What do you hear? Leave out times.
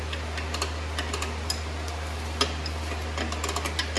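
Light scattered clicks of a rear drum brake's star-wheel adjuster being turned to bring the shoes up, some in quick runs, over a steady low hum.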